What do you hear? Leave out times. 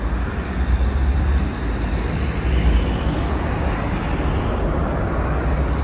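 Steady traffic noise from passing cars, swelling and fading. A few sharp clicks stand out, from the folding knife being handled.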